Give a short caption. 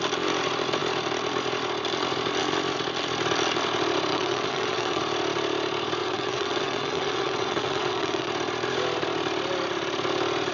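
Motorcycle engine running steadily at moderate speed while the bike is ridden, with small rises and falls in engine speed.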